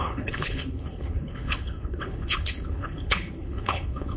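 Close-up eating sounds of instant noodles: wet chewing and slurping, with sharp, short wet clicks every second or so.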